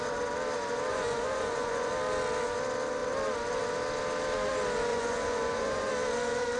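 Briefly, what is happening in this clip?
Whine of a ZMR250 quadcopter's four RCTimer 2300kv brushless motors spinning 5030 carbon propellers in flight. Several tones sound together, their pitch wavering up and down with the throttle.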